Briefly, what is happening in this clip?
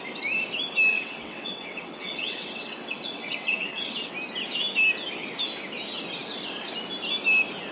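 Meadow ambience: several small birds chirping and singing in quick, overlapping short notes over a steady hiss of wind, the chirping growing busier at times.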